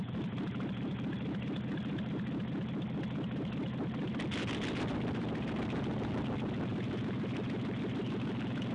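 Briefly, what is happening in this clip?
1989 Jeep Grand Wagoneer's AMC 360 V8 with a two-barrel carburetor, its exhaust manifolds off so it runs straight out of the open head ports, firing up and running loud.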